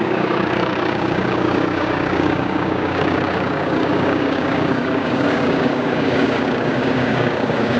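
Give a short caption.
Eurocopter EC 155 helicopter on its landing approach: twin turbines, main rotor and Fenestron tail fan running loud and steady.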